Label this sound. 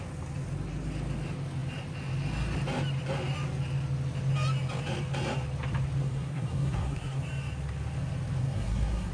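jeep engine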